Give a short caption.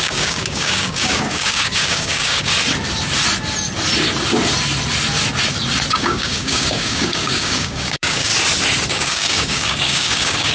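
Handfuls of fresh green leaves rubbed and scrubbed back and forth over the skin of a large river fish: a continuous rustling scrape made of many quick strokes.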